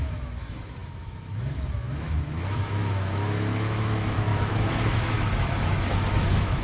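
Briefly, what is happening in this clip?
Sports car engine accelerating hard.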